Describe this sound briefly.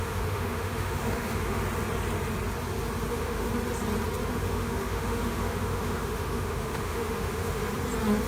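A swarm of honeybees buzzing in a steady, even hum.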